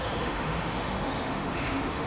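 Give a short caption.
Many small birds chirping and calling on and off over a steady hiss of background noise, with a few sharp ticks.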